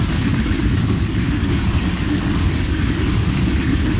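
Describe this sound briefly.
Freight cars of a mixed freight train rolling past at speed close by: loud, steady steel-wheel-on-rail noise that holds without letup as car after car goes by.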